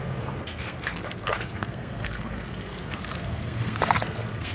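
Riverside ambience on a windy day: wind and small waves on the water, with a faint, steady low hum underneath and a few faint short sounds.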